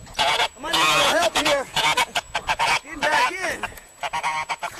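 Domestic goose honking loudly at close range: a rapid run of harsh calls with a short break in the middle, easing off near the end. The goose is agitated, going after a man in the water beside a kayak.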